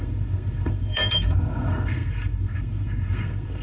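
A few light clinks about a second in as a watercolour brush knocks against the palette, followed by faint soft rubbing as paint is picked up, over a low steady room hum.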